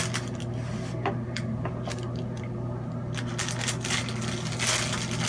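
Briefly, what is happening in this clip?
Parchment paper crinkling and rustling as it is handled and folded.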